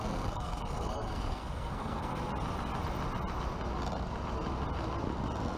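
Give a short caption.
Steady rush of wind over a helmet-mounted camera while riding a motorcycle at speed, mixed with the bike's engine running.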